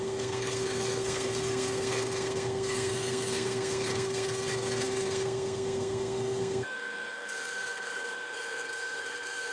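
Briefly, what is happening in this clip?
Drum sander running steadily with a hum, while a wooden intarsia piece is pressed to its sanding sleeve, giving a rubbing hiss.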